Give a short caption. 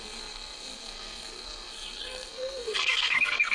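A steady, high insect buzz.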